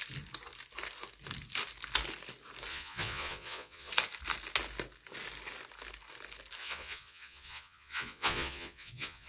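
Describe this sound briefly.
Plastic parcel wrapping and packing tape crinkling and tearing as a utility knife slits the package open and hands pull at it.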